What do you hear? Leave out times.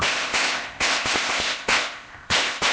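Consumer firework going off on the street.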